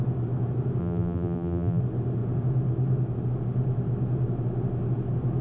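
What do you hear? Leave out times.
Steady mechanical hum of a refrigerated grocery display case's fan and motor, picked up close from inside the case.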